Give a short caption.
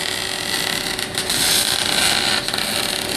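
MAG (gas metal arc) welding arc burning steadily on a pipe weld: a continuous crackling hiss with a few sharper pops, over a faint steady hum.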